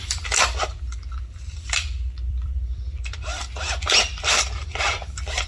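Small hand tools and the parts of a diecast toy car being handled: a few sharp clicks, then a run of short scraping strokes from about two and a half seconds in.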